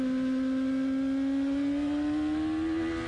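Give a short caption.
2007 Yamaha R6's inline-four engine heard from onboard at racing speed, its pitch climbing under acceleration and sinking off the throttle into corners, with short sudden drops in pitch at the upshifts.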